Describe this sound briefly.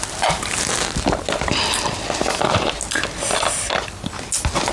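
Close-up eating and drinking sounds: a plastic drink bottle crinkling and clicking as it is handled and drunk from, among irregular wet mouth clicks and smacks from eating strawberries.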